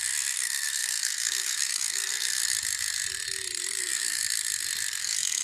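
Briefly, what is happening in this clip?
Cicada calling.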